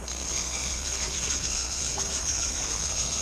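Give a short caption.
Fly reel clicking rapidly as line runs on and off the spool while a hooked trout is played.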